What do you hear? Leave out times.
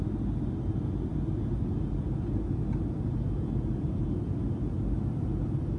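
Steady low rush of airflow and jet engine noise heard inside the cabin of a Boeing 757-200 airliner in flight.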